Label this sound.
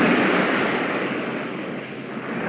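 ocean waves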